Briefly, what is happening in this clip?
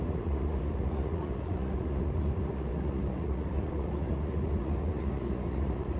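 Passenger train running through a station, heard from inside the carriage as a steady low rumble.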